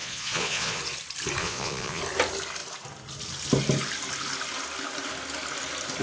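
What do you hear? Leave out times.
Tap water running steadily into a steel pot of rice and splashing into a stainless steel sink as the rice is washed.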